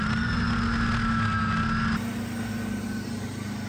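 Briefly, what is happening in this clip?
Big mega-truck engines held at high revs, a steady high-pitched whine over a deep drone.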